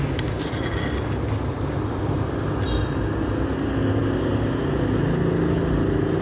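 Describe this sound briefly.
Panasonic F-EY1511 ceiling fan running at speed with a steady low rumble.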